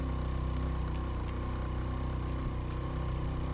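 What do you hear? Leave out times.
Suzuki GS150's single-cylinder four-stroke engine pulling steadily in low gear up a steep, rough climb.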